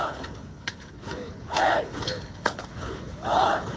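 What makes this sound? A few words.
group chant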